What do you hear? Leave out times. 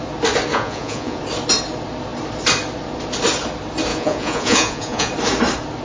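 Kitchenware clinking and knocking.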